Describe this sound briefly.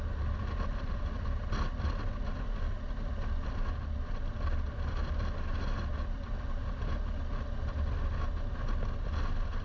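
Motorcycle cruising at a steady speed of about 55 km/h, its engine holding a steady hum under a heavy low rumble of wind on the microphone.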